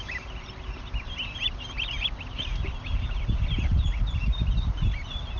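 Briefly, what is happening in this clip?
A large flock of ducklings and goslings peeping constantly, a dense chatter of short, high chirps.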